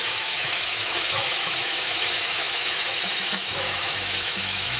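Lobster tails frying in a nonstick pan: a steady, loud sizzle.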